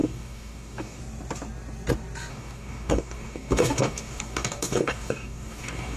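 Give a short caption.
Irregular clicks, knocks and light clatter as the plastic case of a Gallagher M150 electric fence energizer is handled and opened by hand and its circuit board is lifted out.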